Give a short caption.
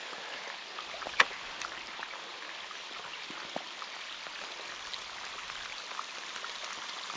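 Rain falling on a canal, a steady hiss of drops on the water with a few sharp ticks now and then.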